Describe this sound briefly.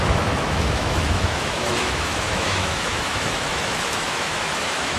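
Steady rain falling.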